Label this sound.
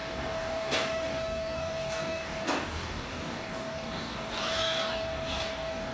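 room tone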